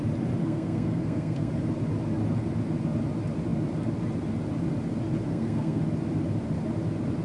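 Steady cabin drone of a Boeing 777-300ER in flight, its GE90-115B jet engines heard from inside the economy cabin as an even, deep rumble.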